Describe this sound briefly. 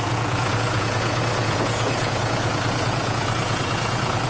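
Diesel engine of a 1998 Mitsubishi Fuso Fighter medium-duty truck idling steadily with a constant low hum.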